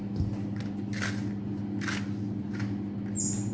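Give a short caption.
Clear plastic covering crinkling as it is handled and pulled off a stainless steel mixing bowl.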